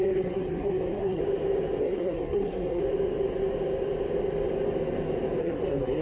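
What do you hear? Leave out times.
Interior running sound of a Tokyu 5080-series electric subway train with a Toshiba IEGT-VVVF inverter, travelling through a tunnel: a steady rumble of wheels on rail.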